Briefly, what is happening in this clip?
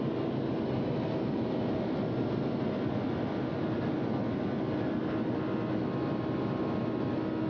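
Lamborghini Huracán's V10 engine droning steadily from inside the cabin at around 320–330 km/h in seventh gear, over a rush of wind and road noise.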